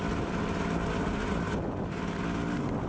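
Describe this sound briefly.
Two-stroke KTM 250 EXC dirt bike engine running under changing throttle, its pitch rising and falling, over a steady hiss of wind and rain.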